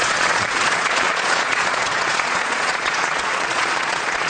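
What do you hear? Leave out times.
Audience applause: a large crowd clapping. It starts abruptly and holds steady and dense.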